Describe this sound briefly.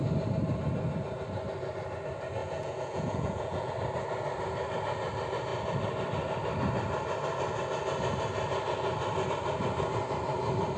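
Narrow-gauge steam locomotive working as it approaches with its train: a steady mechanical hum that grows gradually louder.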